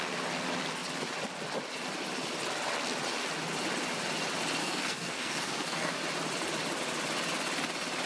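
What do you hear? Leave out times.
Navy Seahawk helicopter's rotor blades and twin turbine engines running loud and steady as it hovers in close to land.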